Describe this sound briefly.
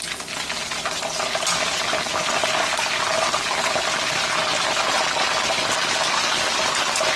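Chicken deep-frying in hot oil in a wok: steady sizzling and bubbling with scattered pops.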